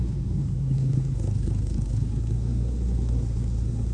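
Turbocharged 3.5-litre V6 of an Acura TL Type-S idling through a freshly fitted RV6 true-dual cat-back exhaust, just after a half-warm start. The idle settles down slightly in pitch right at first, then runs steady and louder than stock.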